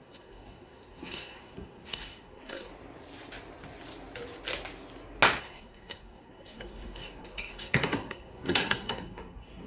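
Metal clicks and clanks of a pipe wrench gripping and turning the inner tie rod joint on a Kia Stinger electric steering rack, the tie rod coming off stiffly because its thread was secured with adhesive. One sharp knock about five seconds in and a cluster of clanks near the end.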